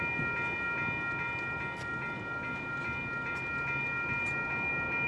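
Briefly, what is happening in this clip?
Railroad crossing bell ringing steadily as a train of tank cars rolls slowly past, with a low rumble and scattered clicks of the wheels over the rail joints.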